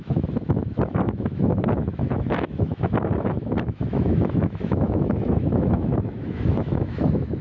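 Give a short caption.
Heavy, gusty wind buffeting the microphone of a phone filming from a moving vehicle, over steady road and engine noise.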